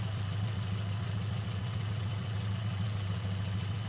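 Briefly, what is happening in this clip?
Volkswagen New Beetle engine idling steadily with the hood open.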